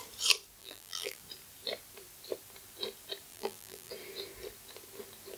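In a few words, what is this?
chewing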